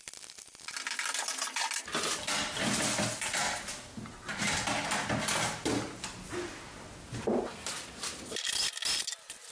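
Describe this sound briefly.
Hands pulling wiring and loose parts out of a stripped office copier's sheet-metal chassis: irregular metallic clinks, rattles and rustling.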